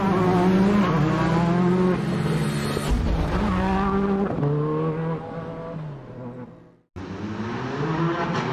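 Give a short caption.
Racing engines revving hard, pitch climbing and dropping through repeated gear changes, in several passes cut together.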